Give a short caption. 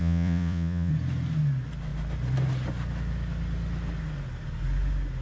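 Jeep Wrangler TJ engine being throttled up and down again and again while crawling off-road.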